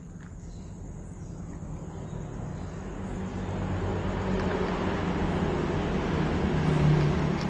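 A motor vehicle passing by: a low rumble with a steady engine hum swells from about two and a half seconds in, is loudest near the end, then fades.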